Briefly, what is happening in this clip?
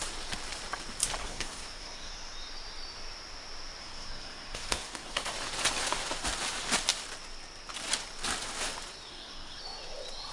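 Footsteps crunching through jungle leaf litter and undergrowth, with leaves and a bundle of dry palm fronds rustling as a person pushes through; the crackling comes in irregular clusters.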